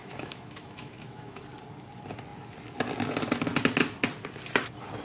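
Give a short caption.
Bubble wrap and packing tape being cut and torn off a cardboard parcel.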